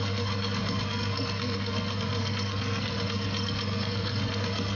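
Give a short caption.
Boxford metal lathe running at a steady speed, a continuous motor and gear hum, while a centre drill is fed by the tailstock handwheel into a stainless steel workpiece.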